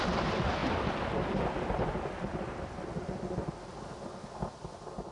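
Thunder rumbling, loud at first and slowly fading away, with a few crackling peaks along the way.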